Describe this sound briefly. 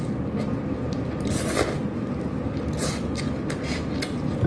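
Close-miked eating of braised chicken: chewing and wet mouth clicks, with plastic-gloved hands pulling the meat apart over a plate. A faint steady hum runs underneath.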